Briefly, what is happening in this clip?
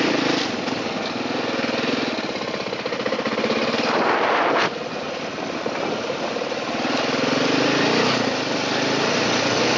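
Enduro dirt bike's engine running hard over a rough trail, its pitch rising and falling with the throttle.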